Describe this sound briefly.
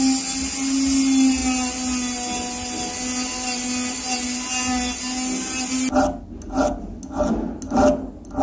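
A power drill spinning a sanding drum against a small steel padlock part: a steady motor hum with the hiss of the abrasive on metal.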